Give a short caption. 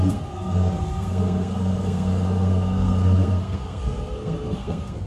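Running sound inside a JR Kyushu 813 series 1100 subseries motor car: a steady hum from the inverter and traction motors over the rumble of wheels on rail.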